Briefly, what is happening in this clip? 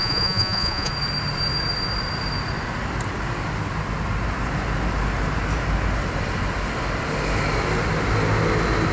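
Steady low traffic and workshop rumble.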